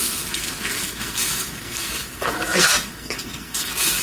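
Clear plastic gift bag crinkling and rustling as it is handled and gathered at the neck, with a louder crinkle about three seconds in.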